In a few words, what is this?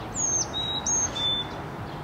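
bird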